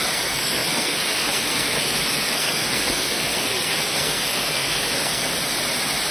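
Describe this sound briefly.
Small waterfall pouring into a rocky pool: a steady, even rush of falling and churning water.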